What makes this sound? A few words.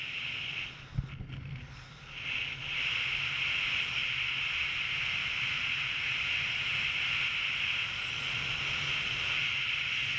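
skis on snow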